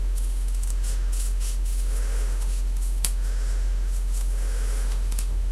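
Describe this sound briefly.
Small scissors snipping paper.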